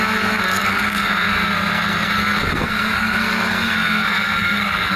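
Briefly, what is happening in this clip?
SK450 quadcopter's brushless motors and propellers running in flight, a steady multi-tone hum and whine whose pitch wavers gently with throttle, heard from the camera on board. Rushing air noise swells over it a few times.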